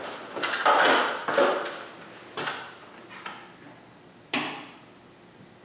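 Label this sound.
heater knob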